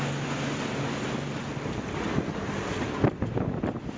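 Rescue speedboat under way: a low steady engine hum under the rush of wind and water. Near the end, wind buffets the microphone in several sharp gusts.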